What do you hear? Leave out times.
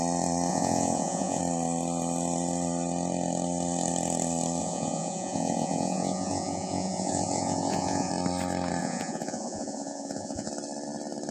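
Small petrol engine of a paddy power weeder running steadily as it works between rice rows.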